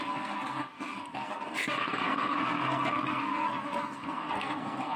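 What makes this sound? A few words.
spinning top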